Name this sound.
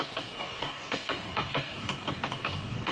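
tapping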